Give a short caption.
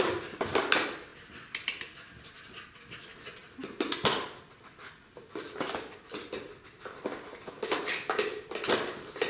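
A German Shepherd puppy working a dog puzzle toy, its blocks knocking and clattering again and again as he noses and paws at them, with the puppy's own sounds between the knocks.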